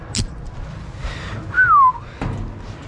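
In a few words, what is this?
whistle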